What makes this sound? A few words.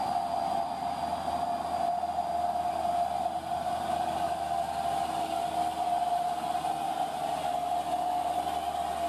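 truck engine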